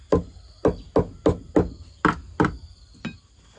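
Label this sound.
chopping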